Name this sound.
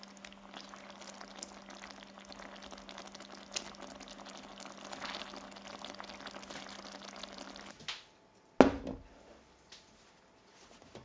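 cooking pot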